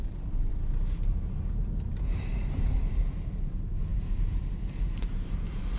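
Cabin noise of a BMW 316i E36 compact on the move: its four-cylinder engine and the tyres make a steady low rumble heard from inside the car.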